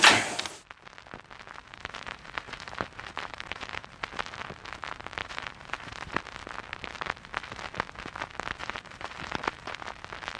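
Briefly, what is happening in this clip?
Steady old-film crackle.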